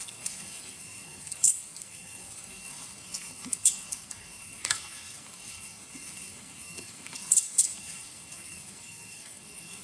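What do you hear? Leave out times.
Macaques feeding from a metal tray of chopped fruit.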